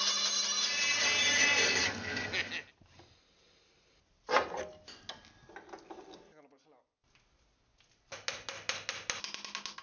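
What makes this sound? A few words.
angle grinder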